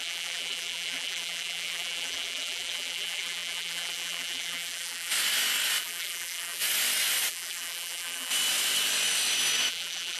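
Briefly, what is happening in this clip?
Table saw running steadily with a constant high whine.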